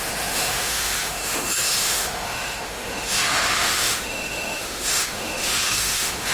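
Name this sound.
paint spray gun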